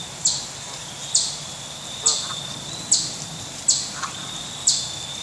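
Insects chirping in an even rhythm, a short high chirp a little more than once a second over a faint steady trill, with a few faint low calls from Canada geese between them.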